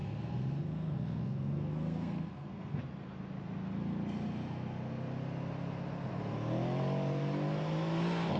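Mercedes-AMG C63 S's 4.0-litre twin-turbo V8 (M177) accelerating hard from a standstill, heard from inside the cabin. The revs climb, drop at an upshift about two and a half seconds in with a sharp bang from the exhaust, then climb again near the end.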